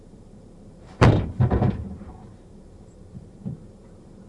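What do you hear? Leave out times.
Thumps and knocks.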